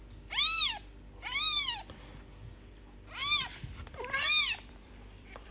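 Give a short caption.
Newborn British shorthair kitten mewing.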